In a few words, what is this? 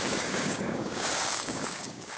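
footsteps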